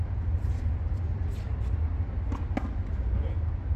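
A small rubber handball bouncing twice on a concrete court, two sharp knocks close together about two and a half seconds in, over a steady low rumble.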